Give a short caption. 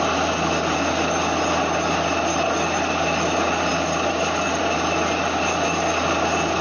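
Truck-mounted borewell drilling rig running steadily while it drills, with water and cuttings spraying out of the borehole around the drill pipe.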